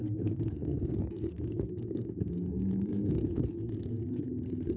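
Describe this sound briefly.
Electric bike riding along an asphalt path: a steady low rumble of wind on the handlebar-mounted microphone and tyre noise.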